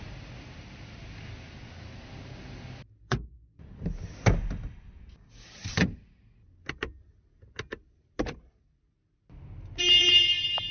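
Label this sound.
car interior fittings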